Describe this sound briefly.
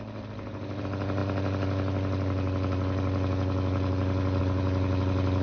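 Chrysler 300 SRT8's HEMI V8 cold-starting at the exhaust tips.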